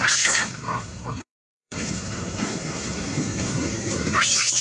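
Macaques giving two short, loud, shrill shrieks about four seconds apart, over a steady low rumble. The sound cuts out completely for half a second about a second in.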